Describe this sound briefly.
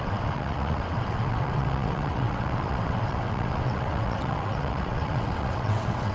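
Steady low rumble of an idling vehicle engine under even outdoor background noise.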